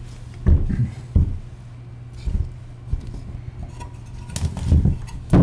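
Metal flight-recorder chassis being handled and turned over on a wooden surface: a few sharp metallic knocks and clatters, about a second in and again near the end, the last one loudest. A steady low hum runs underneath.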